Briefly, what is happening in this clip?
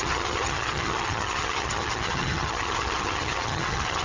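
Small mountain creek running over rocks.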